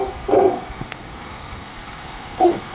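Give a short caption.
Mantled howler monkey calling.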